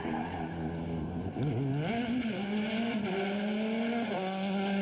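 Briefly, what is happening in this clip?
Rally cars driven flat out, one after another: engines revving hard up through the gears with sharp drops at each shift and brief lifts, with tyres squealing and sliding on loose surfaces. A Citroën C2 rally car is heard first.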